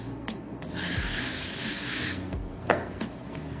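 Cleaning spray hissing onto a fabric curtain in one continuous burst of about a second and a half, followed by a couple of short clicks near the end.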